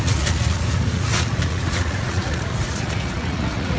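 Steady low rumble of outdoor street noise, with a few short rustles in the first half.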